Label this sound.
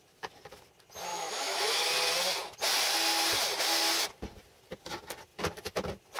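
cordless drill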